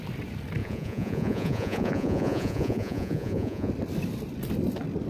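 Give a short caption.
Wind buffeting the microphone of a phone carried on a moving mountain bike, with tyre noise on a dirt trail.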